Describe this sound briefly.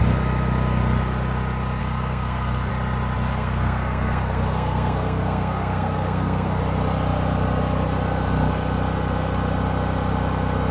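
Westinghouse WGen5300 portable generator's single-cylinder four-stroke engine running at a steady speed.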